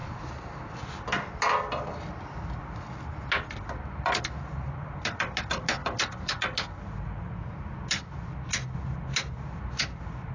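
A series of sharp metallic taps, scattered at first, then falling into an even run about two-thirds of a second apart in the last few seconds, over a low steady rumble. Small hammer taps on the stuck starter of a 2000 Ford F-250, meant to jar it free so it can engage the flywheel.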